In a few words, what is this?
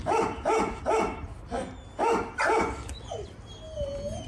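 dog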